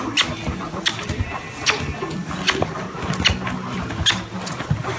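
A person clucking with their tongue to a horse: sharp single clicks about once every 0.8 seconds, the cue to keep the horse moving forward.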